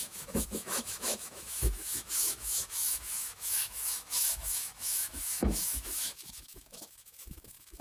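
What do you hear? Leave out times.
Kitchen sponge scrubbing a soapy painted metal garage door in quick, rhythmic back-and-forth strokes.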